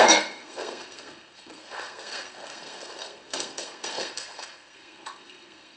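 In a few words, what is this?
clatter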